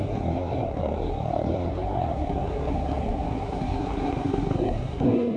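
Motorcycle engine running steadily, with quick up-and-down swings in pitch near the end as the throttle is worked.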